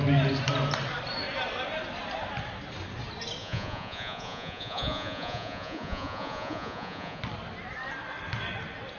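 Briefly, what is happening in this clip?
Indoor basketball gym: a steady murmur of spectators' and players' voices echoing in the large hall.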